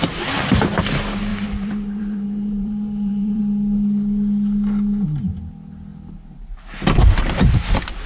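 Clicks and rustling, then a small electric motor in the car hums steadily for about five seconds and stops with a slight drop in pitch. Near the end the driver's door latch clunks twice as the door is pushed open, followed by rustling.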